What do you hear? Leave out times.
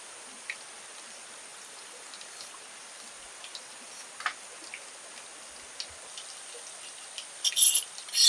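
Thin split bamboo strips being handled and worked: scattered small clicks and rustles.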